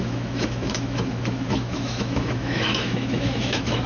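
Butter slime being kneaded and squished by hand, giving faint, irregular little sticky clicks and pops, with a slightly louder one near the end. A steady low hum runs underneath.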